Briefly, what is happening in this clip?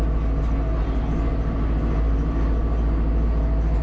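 Kubota tractor's diesel engine running steadily, heard from inside the cab.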